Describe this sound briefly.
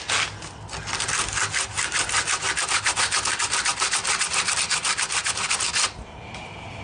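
Hand sanding of a wooden jig rail with a small piece of sandpaper: quick back-and-forth scraping strokes in two runs.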